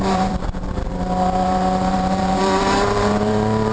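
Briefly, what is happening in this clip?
Nissan 350Z's V6 engine heard from inside the cabin under hard acceleration on track. The revs climb steadily and drop sharply at gear changes.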